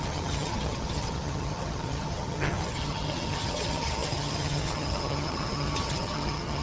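Automatic rollover car wash machine running as its brushes start up: a steady mechanical hum with a single click about two and a half seconds in and a thin high whine coming in about three and a half seconds in.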